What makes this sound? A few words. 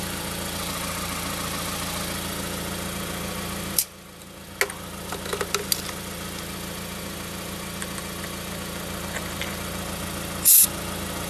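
tire inflator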